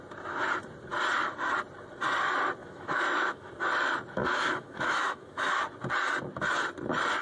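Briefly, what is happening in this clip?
Batter being beaten by hand in a bowl with a fork or whisk.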